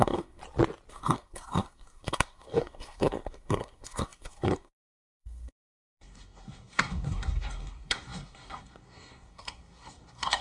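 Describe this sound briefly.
Hard ice bars being bitten and chewed.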